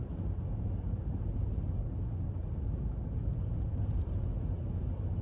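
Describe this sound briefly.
Car driving on the road: a steady, unbroken rumble of tyres and engine.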